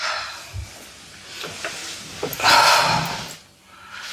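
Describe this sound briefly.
A woman's heavy, ragged breathing after waking from a nightmare: about six loud gasps and sighs.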